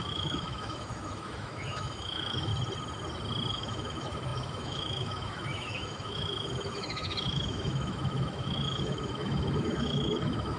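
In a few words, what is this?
insects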